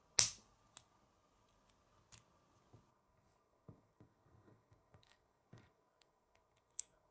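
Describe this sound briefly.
Plastic K'nex rods and connectors being handled and snapped together: scattered sharp clicks.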